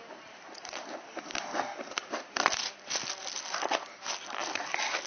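Clear plastic wrap crinkling and crackling in irregular bursts as it is handled and cut open with scissors.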